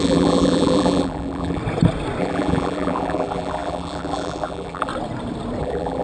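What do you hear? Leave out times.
Scuba regulator breathing underwater.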